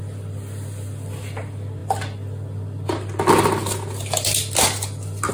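Containers and plant material being handled by hand: a few short rustles and taps, clustered from about two and a half seconds in to near the end, over a steady low hum.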